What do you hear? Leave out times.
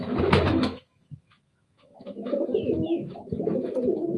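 Domestic pigeons cooing, phrase after phrase with only short breaks. Several louder, fuller bursts stand out.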